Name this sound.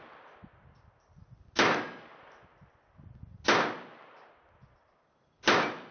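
pistol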